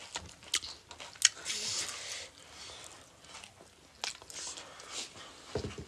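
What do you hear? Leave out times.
Close-up eating sounds of people chewing and biting mouthfuls of rice and chicken curry, with many irregular sharp crunches and wet mouth clicks.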